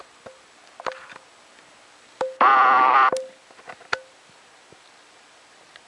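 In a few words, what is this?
train whistle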